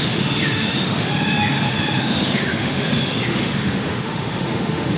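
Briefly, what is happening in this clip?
Steady outdoor background noise, a low rumble.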